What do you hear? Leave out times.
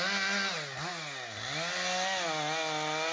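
Stihl MS 500i fuel-injected two-stroke chainsaw at full throttle cutting through a log, its pitch sagging and recovering over and over as the chain bites in under load.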